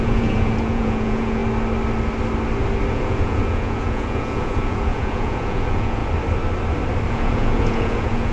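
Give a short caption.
Seibu 2000 series electric train running, heard inside the car above the line breaker: a steady low rumble from the wheels on the rails, with a steady electrical hum.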